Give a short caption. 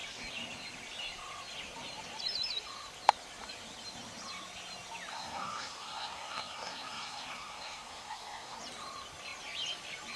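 Wild forest birds calling: many small chirps and twitters.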